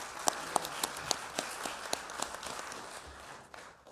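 Audience applauding, a scatter of sharp individual claps within the clatter, dying away near the end.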